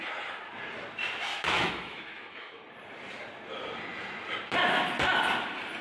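Hanging heavy punching bag being struck: one loud smack about one and a half seconds in, then two more in quick succession about four and a half seconds in.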